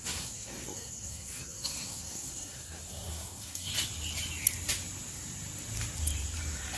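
Lumps of bottle-gourd batter dropped by hand into hot oil in a karahi and starting to fry, with faint sizzles and a few sharp clicks. A steady high-pitched drone runs underneath.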